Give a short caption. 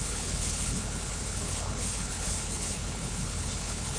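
Voron 3D printer printing at high speed, a steady whirring hiss from its fans and motion system.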